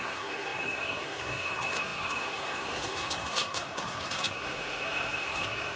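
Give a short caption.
Moba M16 poultry bird-bagging machine running.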